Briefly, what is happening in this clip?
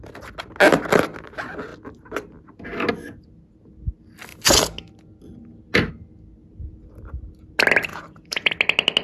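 A rubber balloon filled with liquid slime colouring is handled and squeezed, with short rubbing and squeaking noises.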